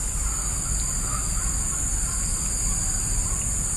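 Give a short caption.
Steady high-pitched drone of an insect chorus.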